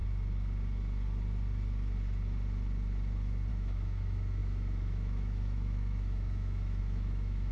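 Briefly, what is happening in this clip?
Small motorboat's engine running steadily under way, a loud, even low drone with the rush of water and air over it.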